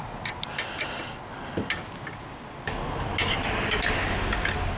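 Irregular small metallic clicks and ticks of an Allen key and nuts being worked onto bolts by hand, tightening them. A low hum comes in about three seconds in.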